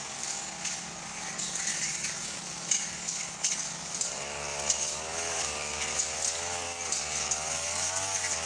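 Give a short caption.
Backpack brush cutter engines running under load while cutting undergrowth, their pitch rising and falling in quick waves as the blade bites into the weeds and frees up, with frequent ticks of cut debris.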